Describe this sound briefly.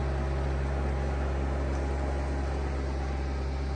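John Deere X700-series garden tractor engine running at a steady speed with an even, low hum.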